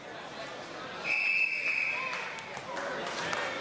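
Gym crowd of spectators talking and calling out at a wrestling match. A single steady high whistle blast, lasting about a second, starts about a second in and is the loudest sound.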